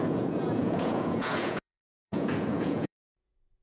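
A candlepin ball rolling down a wooden lane: a loud, steady rumble that cuts off abruptly after nearly two seconds, then returns for under a second before cutting off suddenly again.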